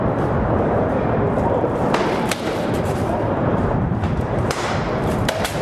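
Rattan sword blows in armoured combat striking shield and armour: a few sharp cracks, the loudest about two and a half seconds in and a quick pair near the end, over a steady rushing background noise.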